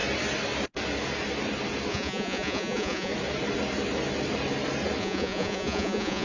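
Band sawmill blade cutting lengthwise through a log, a steady noisy machine sound that briefly cuts out about half a second in.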